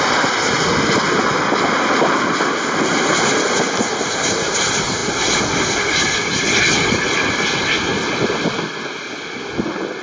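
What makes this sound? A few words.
jet airliner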